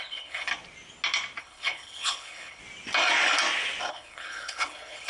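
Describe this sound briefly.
Small metal clicks and clinks of a steel combination square being handled and laid on a flat steel plate.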